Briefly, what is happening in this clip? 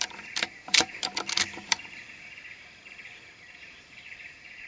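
Steady high drone of forest insects.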